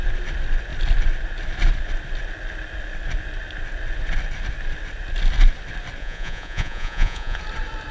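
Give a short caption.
Rad Runner Plus electric bike riding along with its geared rear hub motor humming, while wind rumbles and gusts on the microphone.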